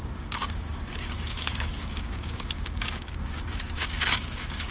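Plastic packaging wrap crinkling and tearing as a wrapped part is ripped open by hand: several short rustling tears, the longest about four seconds in, over a steady low background rumble.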